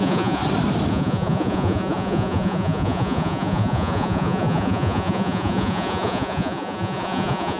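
Small sea waves washing onto a sandy beach, a steady rushing surf.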